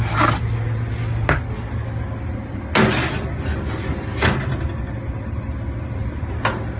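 A metal cake pan is slid onto an oven's wire rack, with several sharp knocks and clanks of pan, rack and oven door, the loudest about two and a half seconds in, over a steady low hum.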